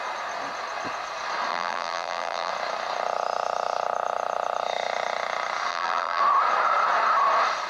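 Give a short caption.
Sonatec PRI-037U portable radio hissing with AM static as its tuning dial is turned between stations.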